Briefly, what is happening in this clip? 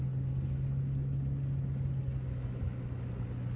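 Jeep Cherokee XJ's engine running as the SUV fords a flooded creek.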